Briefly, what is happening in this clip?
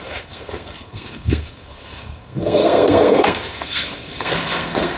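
Clothes being handled: fabric rustling with scattered small knocks, and a dresser drawer sliding as folded laundry is put away.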